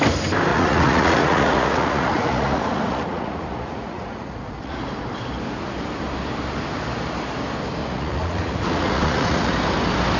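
City street traffic noise, a steady hiss of passing road vehicles, with a car's low rumble growing louder near the end as it draws close.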